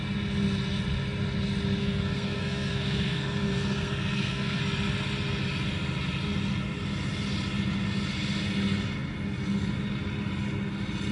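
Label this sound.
motor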